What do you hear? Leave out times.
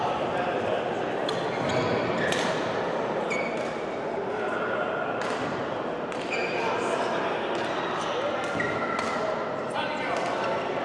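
Badminton rackets striking a shuttlecock during rallies.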